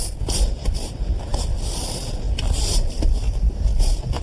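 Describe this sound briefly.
Push brooms sweeping stone dust across a brick walkway, working it into the joints to lock the bricks together.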